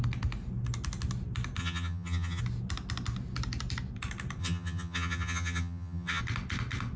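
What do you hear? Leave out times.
Typing test on a Singa RAT Unikorn 60% mechanical keyboard with vintage Cherry MX Black linear switches on an aluminium half plate and GMK keycaps.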